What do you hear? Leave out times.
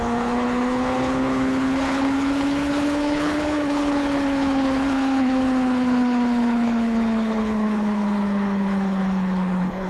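Kawasaki Z1000's inline-four engine running hard on track, its pitch climbing and easing smoothly with the throttle, over steady wind rush.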